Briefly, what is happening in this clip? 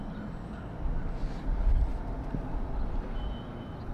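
Low, surging rumble of outdoor background noise, with a few short, high-pitched beeps at irregular moments.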